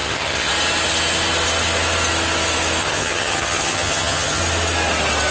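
Manitowoc 14000 crawler crane's diesel engine running steadily under load, with a whine from its machinery that glides up and down in pitch over the second half as the grapple is worked.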